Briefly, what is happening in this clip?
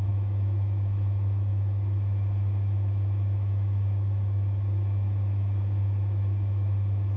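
Steady drone of a Beechcraft King Air 350's twin PT6A turboprops heard inside the cockpit in flight, dominated by a loud low propeller hum.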